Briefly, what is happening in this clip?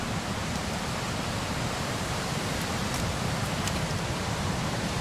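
The River Dee's white water rushing through a narrow rock gorge: a steady rushing that slowly grows louder.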